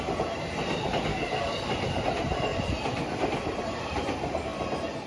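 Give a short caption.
A train running past on the tracks.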